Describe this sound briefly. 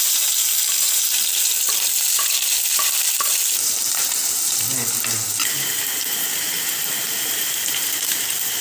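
Chopped onions frying in hot oil in a pan.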